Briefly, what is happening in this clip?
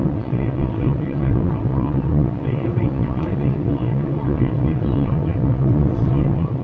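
Steady road and engine rumble inside a moving car's cabin.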